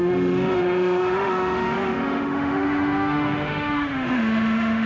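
Open-wheel racing car engines running hard, several engine notes heard at once. One note drops in pitch about four seconds in.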